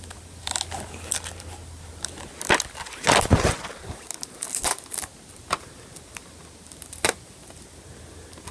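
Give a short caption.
Packaging being handled and pulled open by hand.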